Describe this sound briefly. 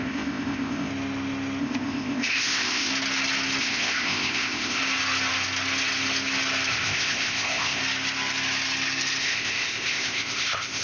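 Bugnot BVE 55 branch chipper's diesel engine running steadily while the machine chips conifer branches, a dense cracking and splintering of wood over the engine's hum.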